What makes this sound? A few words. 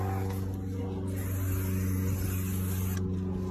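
engine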